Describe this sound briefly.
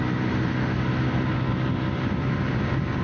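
Small automatic (belt-drive) scooter engine running at a steady cruise, under a constant rush of wind on the microphone.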